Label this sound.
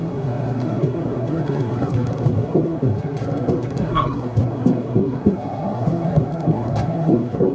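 elevator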